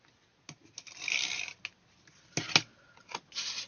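A glue tape runner drawn across card in two short rasping swishes, with a couple of sharp clicks between them, the loudest sound, as the runner and the stiff holographic card are handled.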